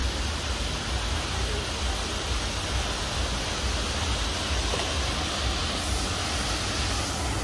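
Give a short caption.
Large fountain's jets and water curtain splashing and cascading, a steady rushing of water.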